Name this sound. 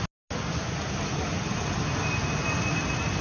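background noise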